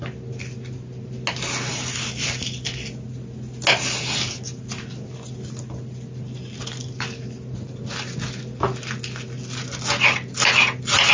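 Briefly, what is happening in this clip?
Napa cabbage leaves being cut with a kitchen knife on a wooden board.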